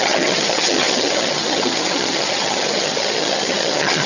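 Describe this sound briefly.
River water flowing steadily.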